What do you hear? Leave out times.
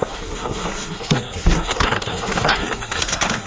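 Scattered light knocks, taps and rustling of people handling songbooks and things on the table.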